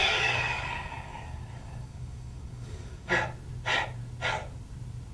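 A karateka's forceful, hissing exhale through the open mouth lasting about a second and a half as he closes a kata, followed by three short, sharp breaths about half a second apart.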